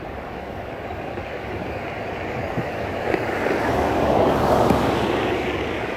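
Steady rushing noise of a flooded river and wind. It swells to its loudest about four seconds in, then eases back.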